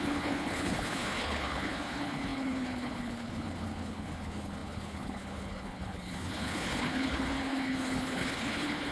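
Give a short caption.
A 2006 Chevrolet 3500's V8 engine idles steadily, heard from the open engine bay.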